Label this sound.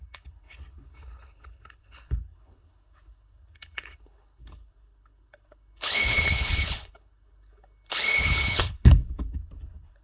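drill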